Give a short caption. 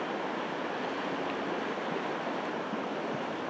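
Steady rush of a high, fast river.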